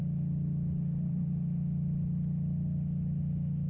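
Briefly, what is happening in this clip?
Yamaha MT-07's 689 cc parallel-twin engine running under a steady throttle on the move, heard from the bike over wind and wet-road noise.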